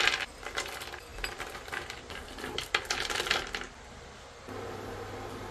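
Whole almonds tipped from a small steel cup onto a wooden board, a loud clatter at the start followed by scattered light clicks of nuts landing. A steady low hum comes in near the end.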